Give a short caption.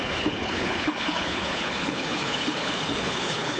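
Jet engines of an ANA Boeing 777 on landing approach with gear down, passing low overhead.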